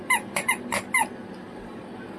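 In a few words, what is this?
squeaky toy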